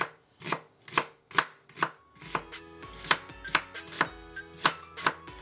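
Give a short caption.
Kitchen knife slicing a red onion on a wooden cutting board.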